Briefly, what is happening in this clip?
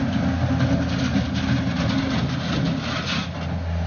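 Bobcat 773 skid steer loader's diesel engine running steadily as the machine drives and turns, its pitch shifting a couple of times as it is worked. Scattered clicks and knocks, typical of gravel under the tyres, sound over the engine.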